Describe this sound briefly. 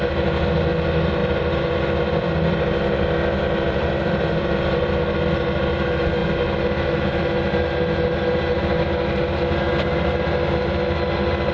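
Bobcat 2410 loader's engine running steadily as the machine drives along the road, heard from inside the cab.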